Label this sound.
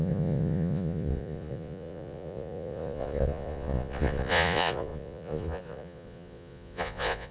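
drone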